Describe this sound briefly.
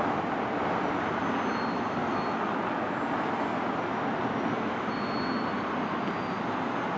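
A steady din of distant engines, with no single machine standing out.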